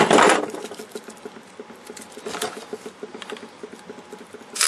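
Pliers crunching and breaking the brittle plastic casing of an old capacitor: one loud crunch a fraction of a second in, then small crackles and ticks of the casing giving way, and a sharp click near the end.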